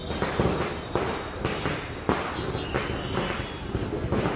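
Firecrackers going off in quick, irregular bangs, sometimes several in a second, each with a short echoing tail.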